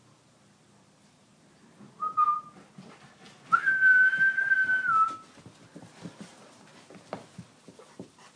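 A person whistling two steady notes, a short one and then a longer, louder one that dips slightly at its end, as a dog is called. Short scuffling taps follow as the golden retriever runs in and plays.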